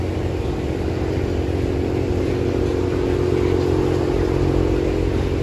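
Steady low mechanical hum of running machinery: a constant drone with several held tones, unchanging throughout.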